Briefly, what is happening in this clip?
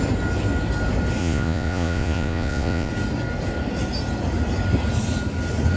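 Double-stack intermodal well cars rolling past: a steady low rumble of steel wheels on rail, with a thin steady wheel squeal and short high squeaks over it.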